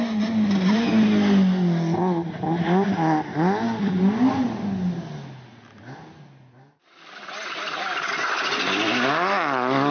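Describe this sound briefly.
Rally cars passing the spectator one after another, a Peugeot 208 R2 and a Renault Clio S1600 among them. Each engine is revved high, its pitch rising and falling with gear changes and lifting off for corners. There are four separate passes.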